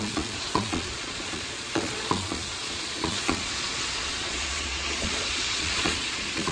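Chicken breast pieces sizzling as they fry on high heat, their own juices cooked off, for browning. A steady sizzle with short knocks scattered through it as they are stirred with a spatula.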